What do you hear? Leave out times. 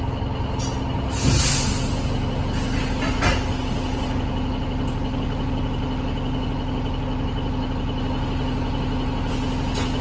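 Alexander Dennis Enviro300 single-deck bus heard from inside the passenger saloon.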